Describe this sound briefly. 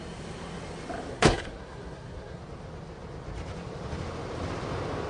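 1997 GMC Sierra's 4.3L Vortec V6 running with a slight misfire after sitting for two years.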